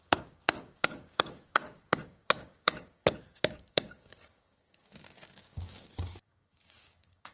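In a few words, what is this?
hammer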